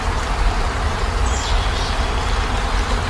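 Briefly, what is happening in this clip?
Steady rain falling.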